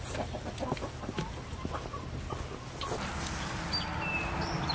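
Hens clucking softly, with light clicks of a corrugated plastic hose and its fittings being handled over the first few seconds and a few short high chirps near the end.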